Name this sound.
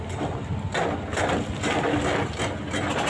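excavator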